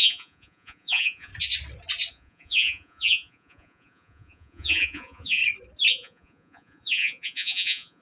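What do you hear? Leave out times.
Several budgerigars chirping: quick runs of short, high calls with brief pauses between the runs.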